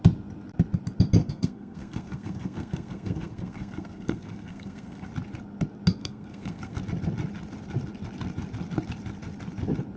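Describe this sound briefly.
A utensil scraping and knocking against a glass bowl as ghee and powdered sugar are mashed together.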